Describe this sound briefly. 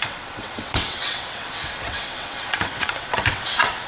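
Soft clicks and taps of a booklet trading card and a clear plastic card case being handled and set down on a wooden table.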